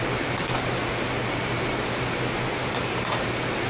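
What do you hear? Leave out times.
Computer keyboard keys tapped in a few short clusters, with single clicks between, as values are entered. A steady low hum runs underneath.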